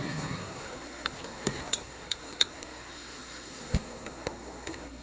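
Shark vacuum cleaner running with a crevice tool along a carpet edge. Sharp clicks come from small debris being sucked up into the wand. About four and a half seconds in, the sound changes to a steadier motor hum with a tone that rises and then holds.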